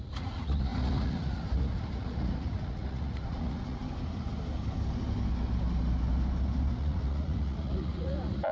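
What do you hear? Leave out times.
Vehicle engines running by the road.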